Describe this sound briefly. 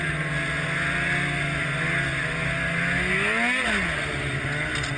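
Snowmobile engine running under way.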